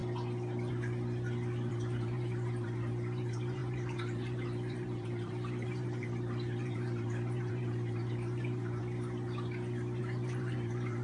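Aquarium filter pump running: a steady low hum with a faint trickle and fizz of water.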